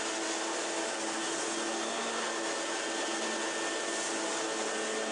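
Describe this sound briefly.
Rainbow water-filtration vacuum running steadily, powering its carpet-shampooer head on the rinse setting over wet carpet: an even motor whine with airflow hiss.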